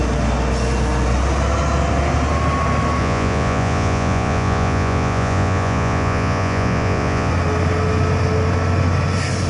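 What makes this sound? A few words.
water truck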